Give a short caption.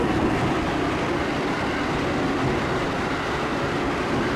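Meitetsu 1700 series electric train coming by on the track. After a steady high tone.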